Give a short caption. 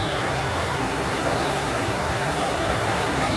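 Concrete pump running while concrete is fed through the hose into the wall forms, a steady rushing noise.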